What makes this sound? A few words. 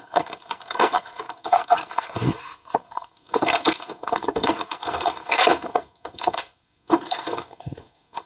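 plastic packaging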